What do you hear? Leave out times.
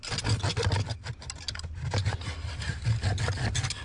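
A small hand saw cutting through a white PVC pool pipe, with rapid back-and-forth strokes rasping through the plastic.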